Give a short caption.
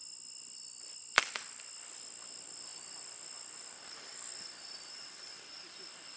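Crickets chirping steadily in high, even pulses.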